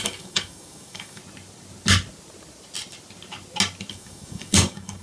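Plastic K'NEX rods and connectors being snapped together and handled: a few light clicks, then three sharp snaps, about two seconds in, just under four seconds, and near the end, with softer ticks between.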